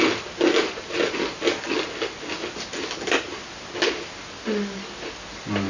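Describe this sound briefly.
Close-up crunching and chewing of a crunchy cheddar snack, in irregular crackly bites.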